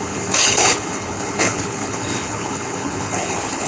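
Metal clinks against a large aluminium cooking pot: two sharp ones a little over half a second in and a lighter one about a second later. Under them runs a steady hiss from the pot of meat sauce at a rolling boil.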